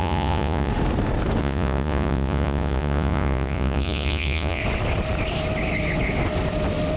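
Go-kart engine heard from onboard under loud wind buffeting on the microphone. The engine's tone drops away about half a second in, then comes back lower around four and a half seconds in and climbs slowly as the kart accelerates again.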